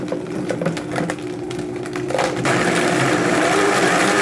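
Vitamix blender motor running, grinding raw boneless chicken thighs into ground meat while the tamper pushes the chunks down into the blades. It gets louder and harsher for about two seconds in the middle, then settles back to a steady hum.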